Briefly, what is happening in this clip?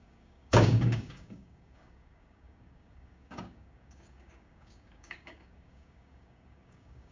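Sheet-metal furnace cabinets being shifted about in a pickup truck bed: irregular knocks, thuds and clanks.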